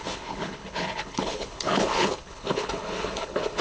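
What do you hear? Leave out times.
Small scissors of a folding multitool snipping through the edge of a cardboard mailer envelope, in runs of short crisp cuts with paper and cardboard rustling. A couple of sharp clicks come first.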